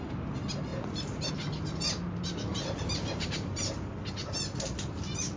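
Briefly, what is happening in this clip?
Zebra finches chirping, many short high calls scattered throughout, with wings fluttering as birds take off from the floor.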